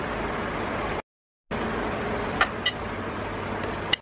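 Steady rushing background noise with a few sharp clicks. It cuts out completely for about half a second a little past a second in, and turns quieter just before the end.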